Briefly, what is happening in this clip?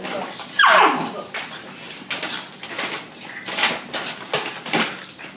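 Two puppies play-fighting.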